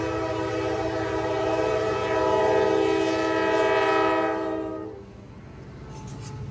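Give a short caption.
Diesel freight locomotive's multi-note air horn sounding for a grade crossing.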